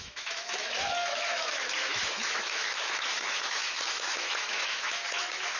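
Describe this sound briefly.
Audience applauding.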